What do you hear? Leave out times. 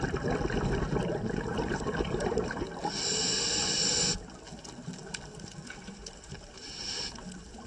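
A scuba diver breathing through a regulator underwater.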